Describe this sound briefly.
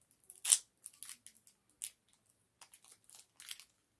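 Foil wrapper of a Pokémon TCG booster pack crinkling and being torn open by hand.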